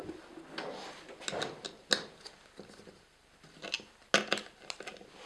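Scattered metal clicks and light knocks from a small socket wrench on the hub nut of an electric radiator fan, along with the plastic fan being handled on a wooden workbench, as the 8 mm nut holding the fan blade is undone.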